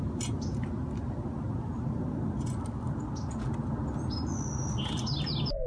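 Small birds giving short, faint chirps over a steady low background rumble, with a quick run of chirps near the end. Just before the end the sound cuts abruptly to a muffled one with a falling call.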